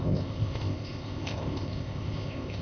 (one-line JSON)
{"title": "Gravesend Marina, UK - Boat Lift at Gravesend Marina", "date": "2021-06-12 17:00:00", "description": "Sailing boat hoist lifting boats from River Thames into Gravesend Sailing Club at low tide.", "latitude": "51.44", "longitude": "0.38", "altitude": "4", "timezone": "Europe/London"}